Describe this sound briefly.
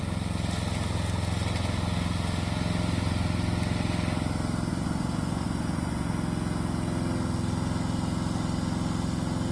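Remote-control tracked brush cutter mower running steadily, its engine and cutter going as it works through tall dry grass.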